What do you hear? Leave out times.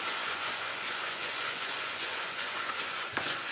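A hand rubbing and stirring dry rice flour in a plastic bowl.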